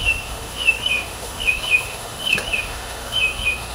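Small birds chirping faintly: short high chirps in little clusters, recurring every half second or so, over a faint, even high-pitched ticking about four times a second.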